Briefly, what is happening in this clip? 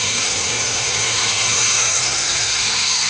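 Racing kart engine heard on board at full throttle, its pitch climbing steadily as the kart accelerates and dropping suddenly each time the driver lifts off for a corner, several times over, with a steady hiss on top.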